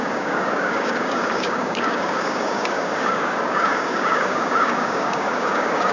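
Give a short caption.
A large flock of American crows cawing in scattered, overlapping calls over a steady background rush.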